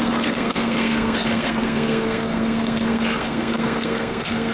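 Rubber-gloved fingers pressing and scraping potting soil around a succulent in a clay pot: scattered small scratches and taps over a steady low hum. All sound stops abruptly near the end.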